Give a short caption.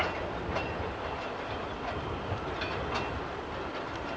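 Freight train headed by a Class 56 diesel locomotive moving slowly through the pointwork.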